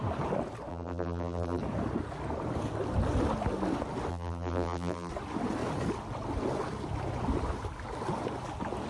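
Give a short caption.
Water sloshing and splashing as people wade through knee-deep floodwater.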